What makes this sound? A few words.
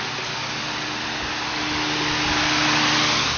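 machinery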